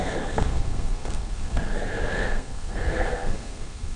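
A man breathing close to the microphone in soft, evenly spaced breaths over a steady low hum, with a few faint clicks in the first second or so as a dial snap gauge is held against a workpiece.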